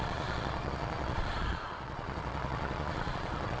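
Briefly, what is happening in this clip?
Motorcycle engine and road traffic running steadily on a wet street.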